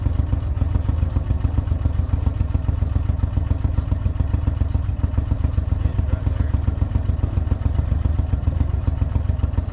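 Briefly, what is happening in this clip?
Small boat motor running steadily with a fast, even firing pulse.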